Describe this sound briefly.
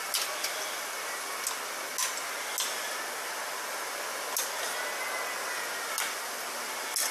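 Churro dough frying in a pan of hot oil: a steady sizzle with about nine sharp pops at irregular intervals.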